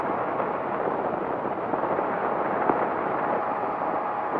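Powered parachute engine and pusher propeller running steadily in level cruise, mixed with wind rushing over the microphone.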